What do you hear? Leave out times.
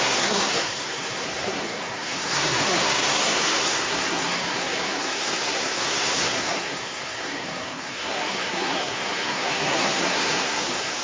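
Ocean surf: waves washing in one after another.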